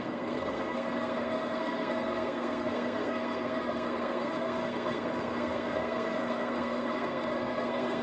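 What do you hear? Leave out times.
Sur-Ron X electric dirt bike riding at a steady road speed: a steady whine from the electric motor and drivetrain over rushing road and wind noise.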